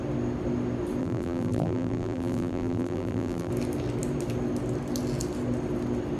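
Resin pendants handled by hand and set down on a paper-lined tray: a soft tap about one and a half seconds in, then a scatter of light clicks and rustles in the second half, over a steady low hum.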